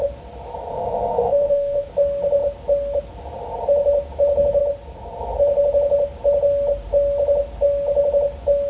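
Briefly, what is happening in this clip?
Morse code (CW) from a homebrew Arduino and Si5351 beacon, heard through a receiver as a single tone of about 600 Hz keyed on and off, sending the beacon's identification message.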